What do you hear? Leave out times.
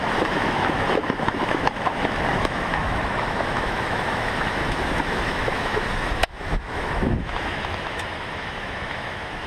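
Steady, loud rushing of a mountain creek's fast water.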